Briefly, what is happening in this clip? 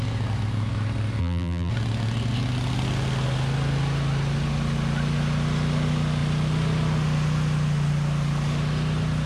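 Polaris Sportsman Highlifter ATV engine running steadily under way.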